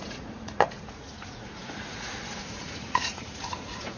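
Steady sizzle and hiss of food cooking as a handful of green stalks goes into a steaming pot of stew, with two sharp clicks, one a little under a second in and one about three seconds in.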